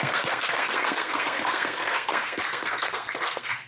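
Congregation applauding, many hands clapping at once, tapering off near the end.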